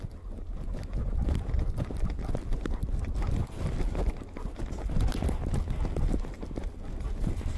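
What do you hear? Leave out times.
Movement noise picked up by a microphone worn on a search-and-rescue dog: irregular knocks and scuffs from its steps and body movement as it searches, over a constant low rumble.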